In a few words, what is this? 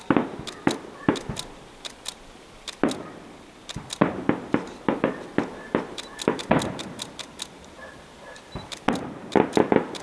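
fireworks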